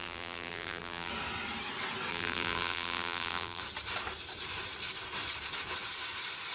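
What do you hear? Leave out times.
Gas torch burning with a loud, steady hiss as it heats a bent chassis frame rail during chain-pull straightening.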